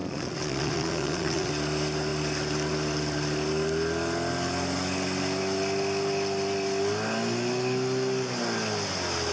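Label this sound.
outboard motor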